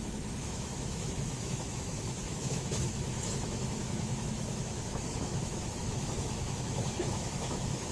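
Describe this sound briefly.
A passenger train running along the track, heard from inside a moving coach: a steady rumble of wheels on rails with a few short clacks scattered through it.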